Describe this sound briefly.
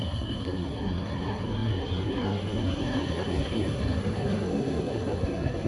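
Trams running through an underground station: a steady rumble of steel wheels on rail with a high, thin wheel squeal.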